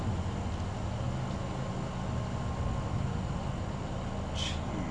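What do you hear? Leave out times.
Steady low hum of a vehicle engine under an even rushing noise.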